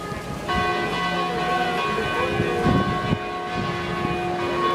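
Church bells ringing, with a fresh stroke sounding about a second in and another near the end, each note hanging on and ringing.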